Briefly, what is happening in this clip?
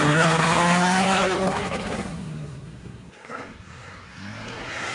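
Land Rover Discovery TD5's five-cylinder turbodiesel working hard under load while crawling off-road, its pitch shifting up and down.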